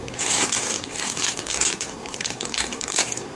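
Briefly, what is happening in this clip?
Crinkly lining of a fabric cat tunnel rustling and crackling in irregular bursts as cats move inside it and paw at it.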